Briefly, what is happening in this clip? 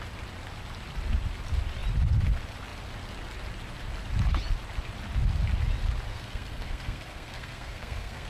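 Steady rain hiss, with a few short, faint bird calls from blackbirds. Several low rumbles stand out as the loudest sounds.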